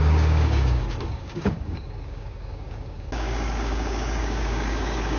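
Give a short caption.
Komatsu D31P bulldozer's diesel engine working.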